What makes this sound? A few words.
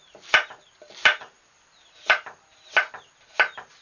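knife chopping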